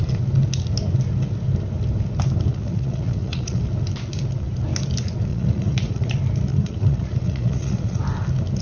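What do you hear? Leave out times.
Wood fire burning in a fireplace.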